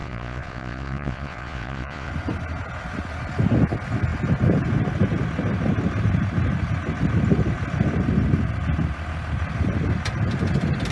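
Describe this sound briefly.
Tractor diesel engine idling steadily.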